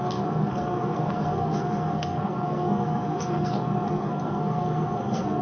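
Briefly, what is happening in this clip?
Sugar-wax paste being pressed onto and pulled off underarm skin, giving scattered short sticky clicks and squishes, over a steady hum with a constant tone.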